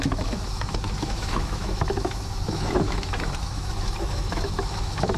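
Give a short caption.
A TOMRA reverse vending machine running as plastic bottles are fed into it, with a steady low hum and scattered knocks and clatters of the bottles going through.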